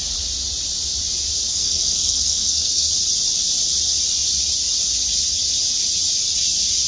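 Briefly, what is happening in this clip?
Chorus of cicadas in the trees.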